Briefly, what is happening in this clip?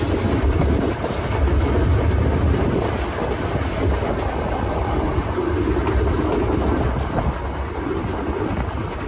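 Heritage train's passenger coach running along the track, heard from its open veranda: a steady rumble of wheels and bogies on the rails.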